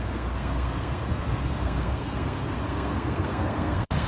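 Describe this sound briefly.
Steady outdoor rushing noise with a constant low rumble.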